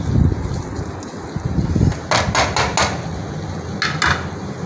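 Metal tongs clinking against an aluminium frying pan, four quick clinks about halfway through and two more near the end, over the steady sizzle of shallow frying oil.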